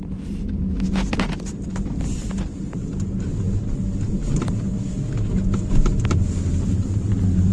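Car running, heard inside the cabin: a steady low engine and road rumble with scattered knocks and rattles, and one sharper knock about five and a half seconds in.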